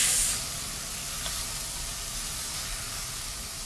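Food sizzling in hot oil in a kadai on a stove: a sharp, loud burst of sizzle as it starts, then a steady sizzle.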